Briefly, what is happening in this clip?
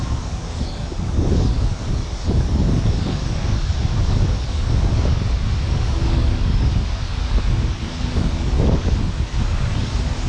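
Gusty wind rumbling on the microphone over a steady engine drone.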